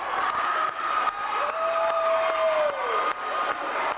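Crowd cheering and clapping in a gym after a last-second basket, with one long shout held from under halfway through to near the end, falling in pitch as it stops.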